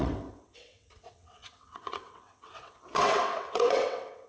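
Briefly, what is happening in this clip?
Hard plastic parts of a handheld cordless vacuum's dust container knocking and clicking as the filter insert is taken out of the clear dust bin.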